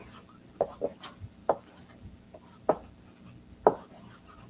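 Chalk on a blackboard as words are written: a few faint, irregular taps and short scrapes, with quiet gaps between strokes.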